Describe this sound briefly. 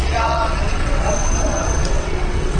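City street ambience.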